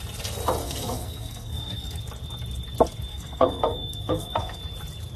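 Diesel fuel pouring from a truck fuel tank's outlet and splashing into a tub of diesel, spattering over a hand held in the stream. A few sharp knocks come near the middle, the loudest about three seconds in.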